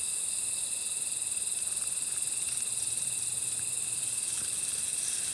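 Steady chorus of night insects such as crickets, trilling high-pitched without a break.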